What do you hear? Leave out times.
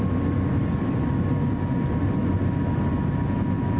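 Cabin noise of an Airbus A350-900 taxiing, its Rolls-Royce Trent XWB engines at taxi power: a steady low rumble with a thin steady whine over it.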